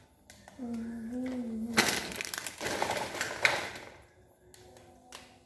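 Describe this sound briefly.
Plastic snack wrapper crinkling as it is handled, in two stretches with sharp crackles.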